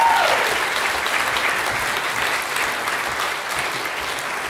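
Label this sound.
applause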